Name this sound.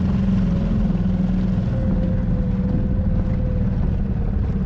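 outboard motor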